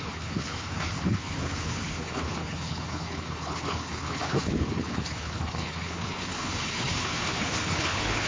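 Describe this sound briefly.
Diesel engine of an 8-ton dump truck running as it drives along a dirt track.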